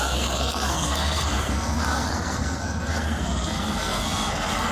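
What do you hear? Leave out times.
Two small 1/16-scale 4WD electric RC cars driving on asphalt on road tyres: a hissing run of tyre and drivetrain noise that swells and fades as they move.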